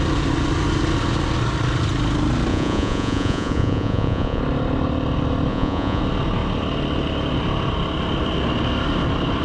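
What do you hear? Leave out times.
Dirt bike engine running at a steady, even pace while riding along a dirt track.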